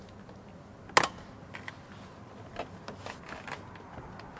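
Plastic door trim panel being prised off by hand: scattered clicks and creaks of its plastic retaining clips, with one sharp snap just under one and a half seconds in as a clip lets go.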